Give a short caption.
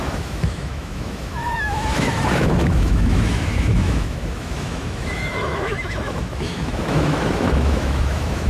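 Rushing, churning seawater of a ferry's wake and a splash.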